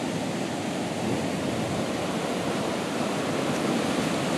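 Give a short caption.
Ocean surf breaking on a sandy beach.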